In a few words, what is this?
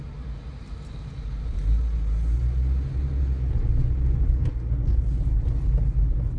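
car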